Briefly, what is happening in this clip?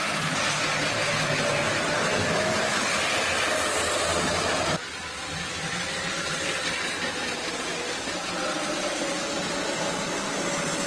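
Motorised LEGO Power Functions trains running on plastic track: a steady electric motor whine with wheels rolling.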